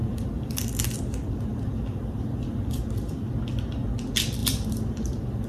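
Snow crab shell cracking and crackling as it is broken apart by hand to get at the meat, in two short bursts about half a second in and near four and a half seconds in, with a few single clicks between, over a steady low background hum.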